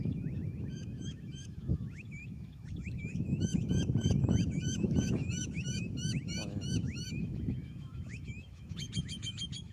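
A flock of birds calling: many short, hooked chirps overlapping, several a second, busiest from about two and a half to seven and a half seconds in. Wind gusts on the microphone underneath.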